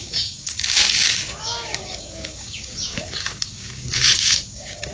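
Fibrous husk of a mature coconut being torn apart by hand: several short, noisy rips of tough fibre, the strongest about a second in and near the end.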